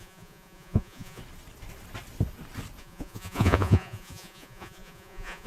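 Exhaust heat wrap being wound by hand around a 3-inch exhaust pipe: a few dull knocks as the roll bumps the pipe, about a second and two seconds in, then a louder flurry of rustling and knocking around three and a half seconds in as the wrap is pulled tight around the pipe.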